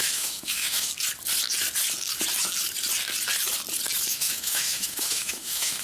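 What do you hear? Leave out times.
Close-miked ASMR eating sounds: a dense, wet crackling chew.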